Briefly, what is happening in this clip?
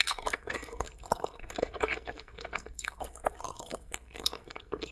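Close-up chewing of an eyeball gummy (Glotzer-style gummy candy): a dense run of small clicks and smacks from the mouth.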